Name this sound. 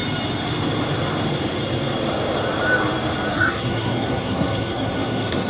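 insects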